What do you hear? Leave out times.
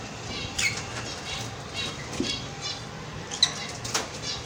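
Lovebirds chirping in short, high calls, mixed with bursts of wing flapping.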